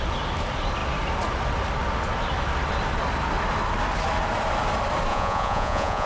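Alexander Dennis Enviro500EV battery-electric double-decker bus pulling in to a stop, over a steady low street-traffic rumble. A whine grows louder and falls slightly in pitch in the second half as the bus draws up close.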